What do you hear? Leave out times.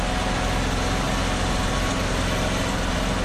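A truck's diesel engine labouring steadily uphill, heard from inside the cab.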